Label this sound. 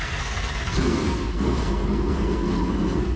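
race car engine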